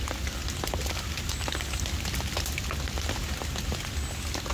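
Light rain: scattered raindrops ticking irregularly on a canvas tarp and the wet leaf litter, over a low steady rumble.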